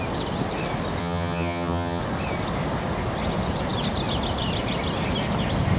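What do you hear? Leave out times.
Outdoor ambience of small birds singing rapid, high trills in short bursts over a steady low rumble.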